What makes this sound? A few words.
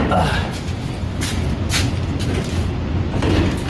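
table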